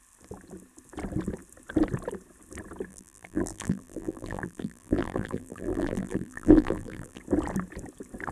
Galeliai, Lithuania, bridge study
little wooden bridge on the lake. three hidden sounds sensors: hydrophone, geophone and vlf receiver
Utenos rajono savivaldybė, Utenos apskritis, Lietuva, 27 April 2020, 19:00